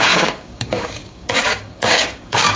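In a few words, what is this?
knife chopping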